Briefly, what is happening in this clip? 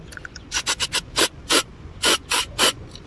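Aerosol cleaner sprayed through a red extension straw into the passages of a Honda GX160 carburetor.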